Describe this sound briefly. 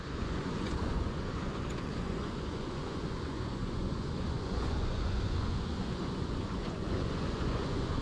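Strong wind buffeting the microphone in a steady low rumble, over choppy water splashing against a rocky shore.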